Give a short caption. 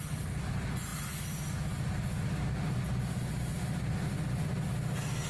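Diesel-electric freight locomotives approaching and passing close by.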